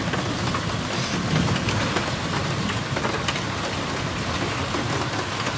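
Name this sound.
rain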